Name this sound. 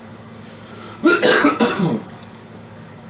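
cough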